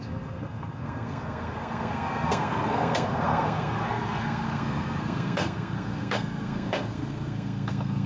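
Meat cleaver chopping through duck carcass onto a thick wooden chopping block: five sharp, irregularly spaced chops, the loudest a little past the middle. A steady low hum of road traffic runs underneath.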